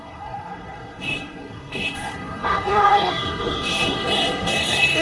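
Car horns honking in celebration from cars driving by: several horns at different pitches, long and short blasts overlapping, getting louder toward the end.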